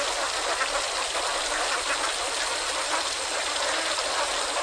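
A large flock of domestic ducks quacking, many calls overlapping into one steady, continuous din.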